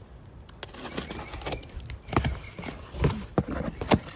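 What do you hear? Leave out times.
Cardboard box being cut open with a box cutter and its flaps pulled back: irregular sharp knocks, taps and scrapes of cardboard and the blade.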